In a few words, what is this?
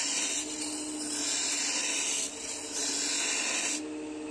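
wood lathe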